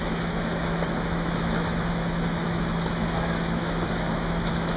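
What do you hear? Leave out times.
Steady wash of splashing water in a swimming pool, with a constant low hum underneath.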